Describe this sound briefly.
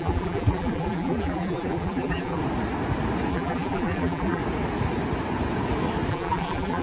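Ocean surf breaking and washing up the beach: a steady rush of waves.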